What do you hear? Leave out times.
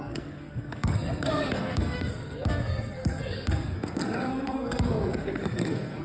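Basketball bouncing on a gym floor, sharp irregular bounces, among children's voices.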